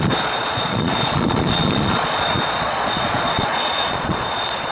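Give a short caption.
An 80 mm electric ducted fan in an RC L-39 jet model in flight.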